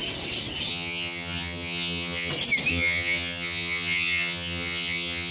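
Many caged songbirds chirping and calling at once: a dense, overlapping chorus of short high chirps that goes on without a break.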